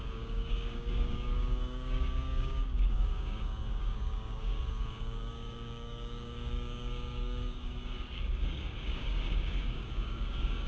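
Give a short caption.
50cc motorcycle engine accelerating.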